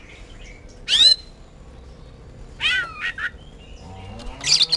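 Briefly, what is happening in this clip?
Oriental magpie-robin singing.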